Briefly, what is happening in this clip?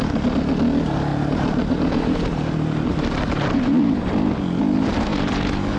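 Suzuki 450 dirt bike's single-cylinder four-stroke engine running under way, its pitch rising and falling with the throttle.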